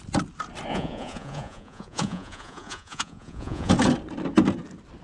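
Handling noises from gloved hands working with a fish, a ruler and a plastic sled on the ice: rustling with irregular knocks and clicks, loudest about four seconds in.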